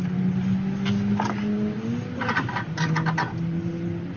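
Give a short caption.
Ratchet wrench clicking in a few short runs as it turns the bolt of a torsion bar unloading tool, over a low steady droning tone.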